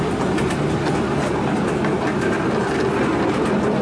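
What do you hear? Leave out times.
Railway carriage running along the track, a steady rumble with the wheels clicking over rail joints, heard from on board.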